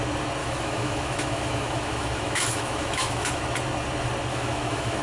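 Glassblowing bench torch flame running with a steady rushing noise over a low hum, with a few sharp clicks between about two and a half and four seconds in.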